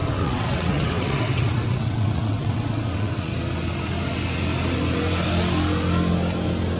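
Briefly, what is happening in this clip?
A motor vehicle engine running with a steady low hum.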